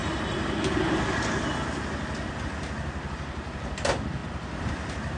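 Auto-rickshaw engine idling steadily, with a single knock about three and a half seconds in.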